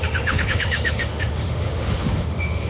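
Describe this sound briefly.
Birds chirping in quick, high, short notes throughout, over a steady low hum.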